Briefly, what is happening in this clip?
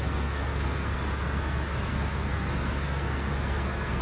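Steady low rumble and hum with a faint hiss above it.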